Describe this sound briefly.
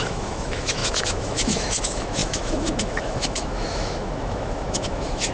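Footsteps swishing through grass.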